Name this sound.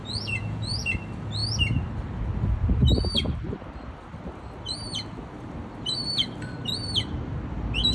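mockingbird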